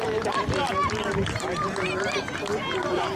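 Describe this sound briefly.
Several children's and adults' voices calling out and talking over one another.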